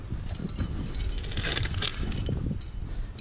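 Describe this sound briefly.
Climbing gear, carabiners and cams racked on a harness, clinking in scattered light clicks as a climber jams up a granite crack.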